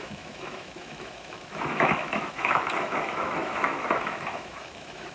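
Goldfish cracker bag crinkling and rustling for about two and a half seconds as a hand reaches into it, starting about two seconds in. Before that there is faint crunching of crackers being chewed.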